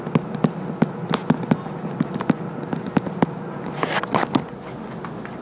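Stylus tapping and ticking on a tablet's glass screen during handwriting: a dozen or so light, sharp ticks at an uneven writing pace, then a quick burst of louder ticks about four and a half seconds in.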